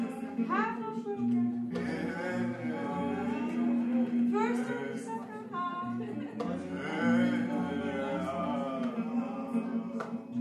Concert at Der Kanal, Weisestr. - Der Kanal, Konzert mit Polly Tikk
Suddenly in the garage: An amplifier, microphones, a guitar, drums, a delay and also - red wine pave the way for some good vibes and a cross-continental connection. Polly Tikk visits DER KANAL for an unexpectedly beautiful jam session.